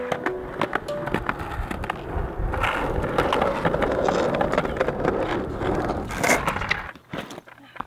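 Skateboard wheels rolling on a concrete sidewalk, with repeated sharp clacks over the joints, growing louder as the board comes closer. About six and a half seconds in there is a single loud crash as the board stops short and the rider falls onto the concrete, then the rolling stops.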